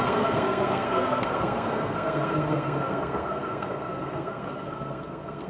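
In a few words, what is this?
lathe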